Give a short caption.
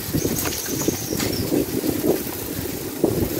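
Low rumble and rustle of riding a bicycle with a handheld phone, with birds calling.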